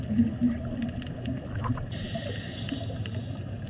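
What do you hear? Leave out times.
Underwater scuba breathing heard through a camera housing.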